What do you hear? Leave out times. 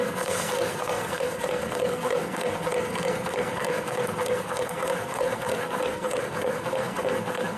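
Homemade Stirling engine running on a wood stove, spinning its fan and magnet-and-coil alternators. It makes a rapid, even mechanical clatter over a steady hum.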